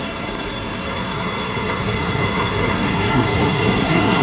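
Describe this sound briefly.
Srbija Kargo class 444 electric locomotive approaching and passing.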